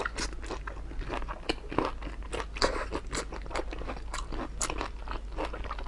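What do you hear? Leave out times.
Close-miked mouth sounds of a person biting and chewing raw black tiger prawn meat: a dense, irregular run of wet clicks and smacks.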